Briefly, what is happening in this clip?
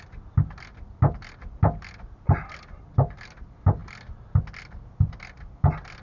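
Ratchet wrench working a rear subframe bolt on a Mustang.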